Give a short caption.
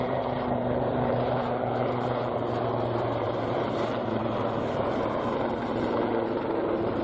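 AgustaWestland AW159 Wildcat helicopter in display flight, its rotors and turbines giving a steady loud drone.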